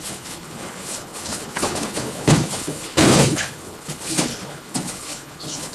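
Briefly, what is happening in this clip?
Bodies thudding and slapping onto padded mats as aikido partners are thrown and take breakfalls.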